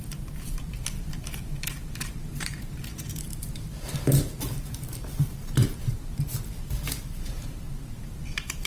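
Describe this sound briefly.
A thin pry tool working at the plastic casing and internal frame of a Nokia N91 phone during disassembly: a run of small clicks and scrapes.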